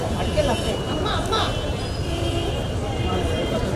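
Indistinct murmur of several voices talking at once over a steady low rumble.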